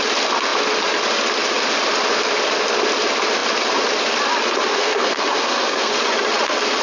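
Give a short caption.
Steady rushing noise of a pole-and-line fishing boat under way, water spraying along its hull, with scattered sharp knocks and slaps as fish are swung aboard onto the deck.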